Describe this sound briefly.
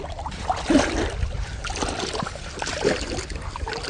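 Shallow seawater sloshing and trickling around the legs as someone wades slowly through a draining tidal flat, in small irregular splashes.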